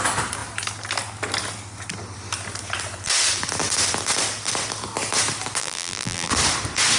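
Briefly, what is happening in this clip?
Consumer fireworks going off.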